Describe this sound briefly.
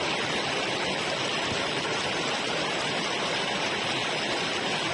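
Shallow rocky stream running over boulders.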